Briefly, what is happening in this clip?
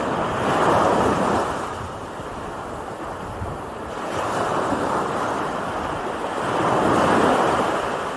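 Small Gulf of Mexico waves breaking and washing up onto a sandy shore.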